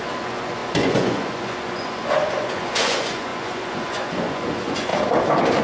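Bowling alley din: a steady rumble of balls and lane machinery with a faint steady hum. Several sharp knocks and clatters of balls and pins stand out, the loudest bunched near the end.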